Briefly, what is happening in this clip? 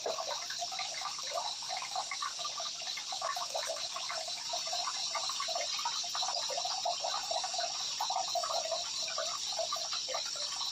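Water trickling and splashing lightly.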